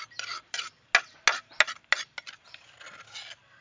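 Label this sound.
ladle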